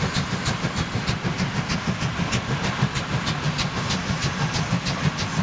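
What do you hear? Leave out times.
DR class 52 steam locomotive 52 8154-8, a two-cylinder 2-10-0, hauling a passenger train past.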